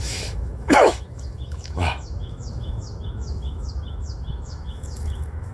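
A small bird calling a rapid run of short, high, even chirps, about three a second, starting about two seconds in and stopping near the end, over a steady low rumble.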